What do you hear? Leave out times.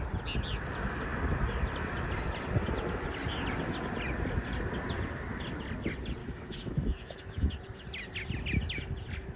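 Small birds chirping over and over, many short calls, over a steady low rumble.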